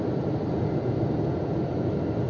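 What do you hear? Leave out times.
Automatic gantry car wash machine working over the car, heard from inside the cabin: a steady drone of motors and water that stays level throughout.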